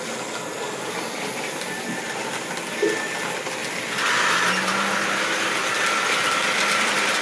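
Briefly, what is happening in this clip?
Model railway trains running on the layout: an electric locomotive motor whining steadily with wheels rolling on the track and a few sharp clicks over the rails.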